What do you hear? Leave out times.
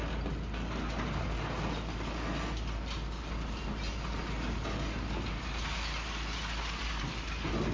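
Hitachi ZX210 demolition excavator's diesel engine running steadily under load while its demolition attachment crunches and pulls at concrete.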